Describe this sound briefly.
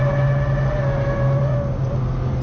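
Cabin sound of a 2018 Subaru WRX STI Type RA at full throttle on a race track: its turbocharged flat-four engine pulling hard as the car accelerates to high speed, with road and wind noise.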